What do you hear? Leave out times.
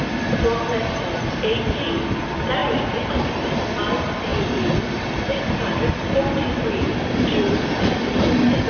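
Intercity passenger coaches rolling past on the track beside the platform, a steady rumble of wheels on rails.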